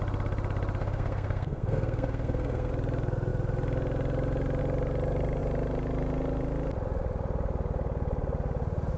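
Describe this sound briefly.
Royal Enfield Classic 350 Reborn's single-cylinder engine running on the move, its note shifting abruptly several times.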